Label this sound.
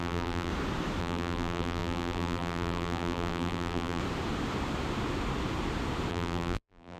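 waterfall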